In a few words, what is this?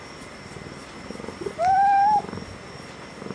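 cat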